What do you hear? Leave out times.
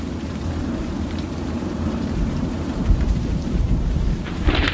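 Recorded thunderstorm: rain with low rolling thunder rumbling steadily.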